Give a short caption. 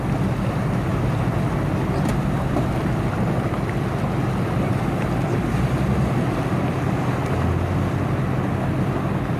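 Outboard motors running as boats pass slowly through a channel. First a single Yamaha outboard on a small center-console hums steadily.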